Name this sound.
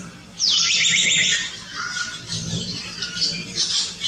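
animal call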